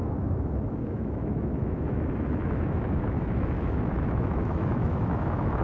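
Volcanic eruption: a continuous deep rumble from the ash-throwing vent, steady and without distinct separate blasts.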